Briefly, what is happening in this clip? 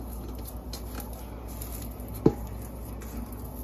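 Silicone spatula scraping soft, sticky dough out of a stainless steel mixing bowl: faint scrapes and soft squishing.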